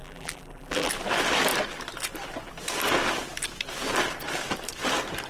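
Boiled egg shells cracking and being peeled off by hand: a series of short, irregular crackling and scraping bursts, the loudest about half a second in.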